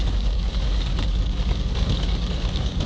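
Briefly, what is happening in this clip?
Heavy storm rain hitting a moving car's windscreen and body, heard from inside the cabin as a steady hiss over the low, even rumble of the car on the wet road.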